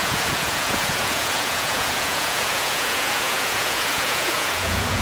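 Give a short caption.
Steady rushing of the 9/11 Memorial reflecting pool's waterfalls, water pouring down the basin walls into the pool.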